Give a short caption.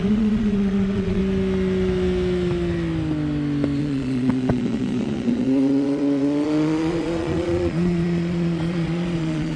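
2009 Triumph Street Triple 675's inline-three engine through an Arrow 3-2 exhaust with dB-killer, heard from the rider's seat while under way. The engine note falls and rises with the throttle through a run of bends.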